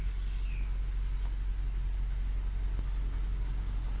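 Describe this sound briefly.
Honda Stream RN6 four-cylinder engine idling steadily through a Mugen sport exhaust, heard close at the tailpipe as a low, even rumble.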